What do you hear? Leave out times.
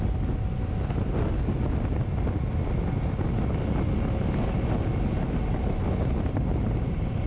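Heavy wind rumble on the microphone of a Suzuki M50 motorcycle cruising at steady speed. The bike's V-twin engine runs underneath as a faint, even hum.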